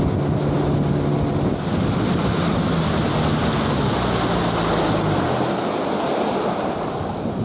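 Boat motor running under way, a steady low hum under rushing wind and water. The engine hum drops away about five seconds in, leaving the wind and water noise.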